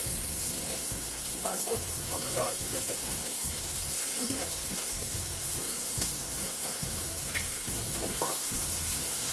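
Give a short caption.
Fresh cranberries sizzling in a hot pan, a steady frying hiss.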